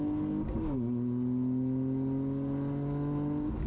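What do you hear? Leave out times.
Toyota GR Yaris's turbocharged 1.6-litre three-cylinder, fitted with an aftermarket exhaust, heard from inside the cabin.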